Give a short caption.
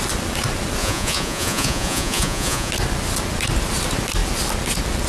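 Playing cards being dealt one at a time from a hand-held deck onto a cloth-covered table.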